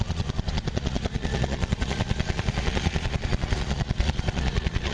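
Agusta-Bell AB212 helicopter hovering, its two-bladed main rotor beating in a rapid, even pulse.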